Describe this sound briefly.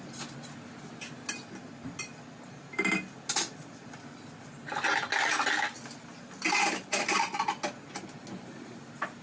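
Pots, pans and metal utensils clinking and clattering at a stove during cooking, in irregular knocks and scrapes.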